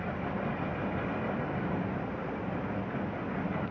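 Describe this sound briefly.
Flash-flood water rushing past in a loud, steady torrent.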